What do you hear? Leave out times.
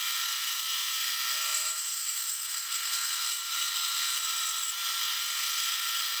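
Portable band saw running and cutting through a motorcycle sprocket of aluminum and steel, a steady whine with a few held tones.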